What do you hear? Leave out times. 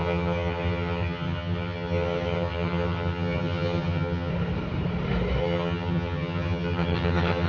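Distant diesel engines of a Kobelco excavator and a crawler bulldozer at work, a steady low drone. Three sharp metallic clanks stand out.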